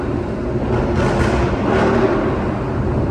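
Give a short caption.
Straight-piped (muffler-deleted) Dodge Charger SRT Hellcat's supercharged V8 exhaust rumbling steadily at low speed inside a road tunnel, heard from the cabin with the windows down, with a few short sharp bursts of noise.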